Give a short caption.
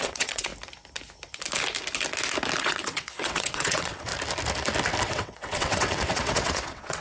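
Plastic snack bag of Kit Kat Pops crinkling as it is handled and shaken, with the small chocolate balls clicking and rattling as they drop and roll onto the stainless-steel ice-cream-roll cold plate.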